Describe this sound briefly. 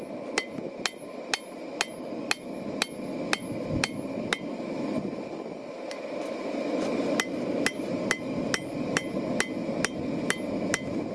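Hand hammer striking red-hot steel on an anvil.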